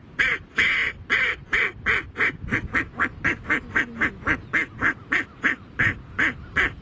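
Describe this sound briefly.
A man imitating a duck by mouth.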